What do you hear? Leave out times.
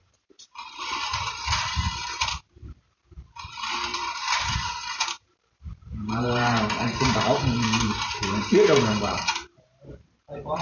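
Steel balls rolling and rattling along a bent-wire marble track, a fast clicking that comes in four spells with short breaks between them.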